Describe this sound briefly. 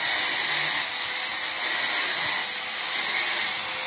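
A power tool running steadily with a high-pitched whine.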